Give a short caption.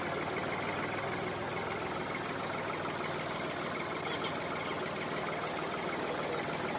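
Tractor engine running steadily.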